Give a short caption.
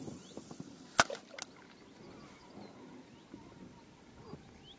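A spinning-rod cast.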